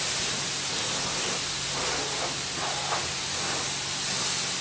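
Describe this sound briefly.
Steady machine hum from the car wash equipment.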